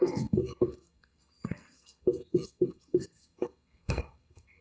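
Short scratchy writing strokes of a pen or marker, about four a second, with a pause partway through and a single sharp click about four seconds in.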